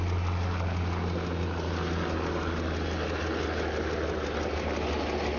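S-70C Seagull helicopter in flight, its rotor and twin turboshaft engines making a steady low drone over a rushing noise.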